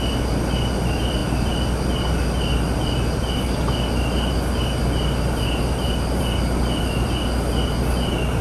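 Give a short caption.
Crickets and other night insects chirping.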